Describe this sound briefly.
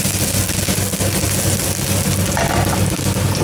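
Sliced shallots frying in ghee in a nonstick frying pan: a steady sizzle with a few sharp knocks as they are stirred, over a steady low hum.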